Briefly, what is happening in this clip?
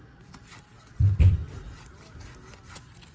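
Trading cards being handled, with faint scattered clicks and rustles.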